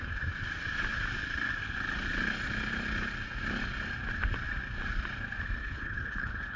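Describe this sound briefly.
KTM dirt bike's engine running under way over a dirt trail, heard from a handlebar-mounted camera with wind and the rattle of the bike bouncing over the ground. One sharp knock late on.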